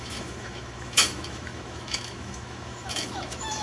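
Young puppies mouthing and chewing on a person's fingers, with soft low-level rustling, a sharp click about a second in and a faint thin whine near the end.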